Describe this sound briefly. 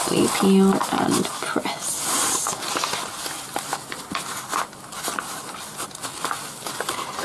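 A sheet of paper being smoothed and pressed down by hand onto a journal cover: irregular crinkling, rustling and rubbing, with scattered sharp taps and a few louder snaps of the paper.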